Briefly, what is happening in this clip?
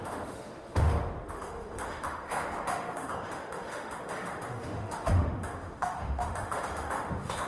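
Table tennis balls clicking off bats and tables in quick, irregular strings of rally hits, from play on two tables at once, with a few heavier knocks among them.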